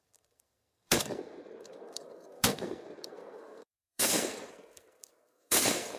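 Four 12-gauge shotgun blasts from a Citadel Bosshog semi-auto firing double-aught buckshot, about a second and a half apart, each followed by a long echoing tail that dies away.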